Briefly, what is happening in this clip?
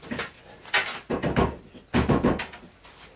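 Irregular knocks, scrapes and clatter of a scooter's front wheel being fitted into the fork and the metal axle being pushed through its hub, with louder handling bursts scattered among quieter gaps.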